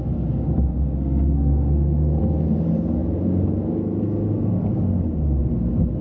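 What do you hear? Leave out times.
Car engine and road noise heard from inside the cabin while driving, a steady running note that shifts in pitch a few times.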